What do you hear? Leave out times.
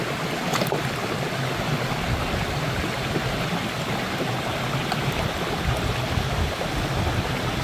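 Shallow rocky stream running steadily.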